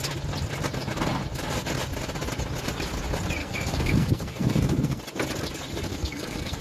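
Gas torch flame hissing steadily as it melts scrap aluminium held against a steel pipe, with birds calling faintly in the background.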